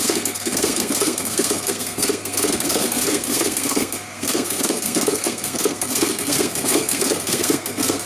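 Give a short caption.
RC 2000 terminal crimping machine working at high speed, its press clattering in rapid, even strokes as brass terminals are crimped onto wire ends, over a steady hum.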